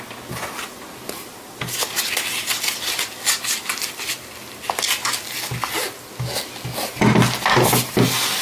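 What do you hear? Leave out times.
Nylon carry pouch of a Sony VCT-R100 tripod rustling and crinkling as it is handled and the folded tripod is pulled out of it, with several sharp knocks as the tripod is handled.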